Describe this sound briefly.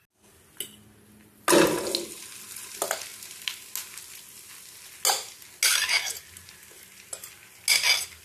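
A metal fork stirring and spreading grated potato and zucchini bound with egg, in about eight short scraping strokes with pauses between.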